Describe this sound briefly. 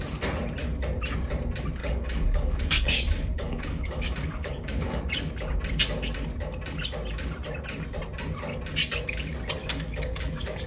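Pet budgerigars chirping and chattering in their cage: a busy stream of short, high chirps.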